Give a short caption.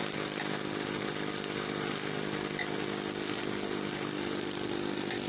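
Lutz Hielscher miniature live steam engine running steadily, driving its dynamo and trip hammers through belts and reduction gearing: a continuous hiss and whir over a steady hum.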